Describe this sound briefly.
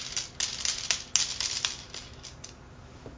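Small wooden block being screwed along a long threaded metal rod, its threads ticking in two runs of rapid clicks.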